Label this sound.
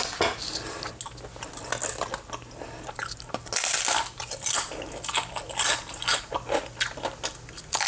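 chewing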